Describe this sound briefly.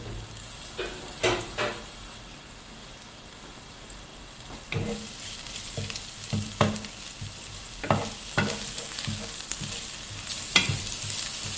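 Grated garlic sizzling in olive oil in a non-stick frying pan, with a wooden spoon clicking and scraping against the pan as it is stirred.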